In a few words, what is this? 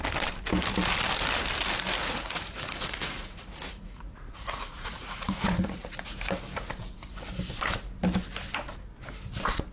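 plastic bag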